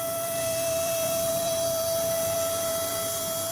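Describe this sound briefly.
High-speed CNC milling machine spindle spinning up.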